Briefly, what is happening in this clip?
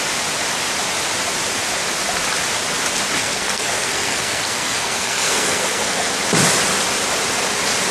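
Steady hum and hiss of honeybees around an open hive.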